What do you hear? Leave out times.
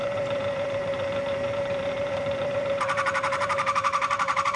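A vertical milling machine's end mill, dull and with long stick-out, side-cuts a cast iron straight edge while the spindle runs with a steady whine.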